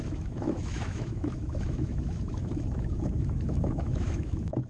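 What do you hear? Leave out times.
Wind buffeting the microphone over water lapping and slapping against a plastic fishing kayak's hull in choppy water, with frequent small irregular knocks and splashes.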